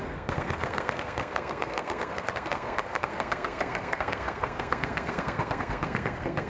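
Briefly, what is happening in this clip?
A batteria alla bolognese: chains of firecrackers strung along the street exploding one after another in a dense, unbroken rapid crackle.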